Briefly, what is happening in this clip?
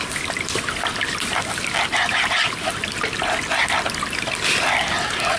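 Knife cutting raw pork belly on a wooden cutting board in short strokes, over scattered sharp pops and clicks from a burning log campfire.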